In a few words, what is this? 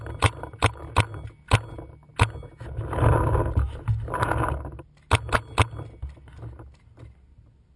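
paintball marker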